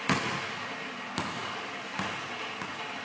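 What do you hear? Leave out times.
Basketball coming down after a shot and bouncing on a hardwood gym floor.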